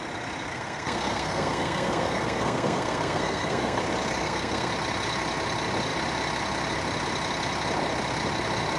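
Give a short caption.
Hook-lift roll-off garbage truck running steadily as its hydraulic arm handles a steel dumpster, its diesel engine the main sound.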